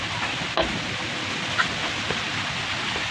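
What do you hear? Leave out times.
Light knocks of flat wooden pieces being handled and set down on a wooden board.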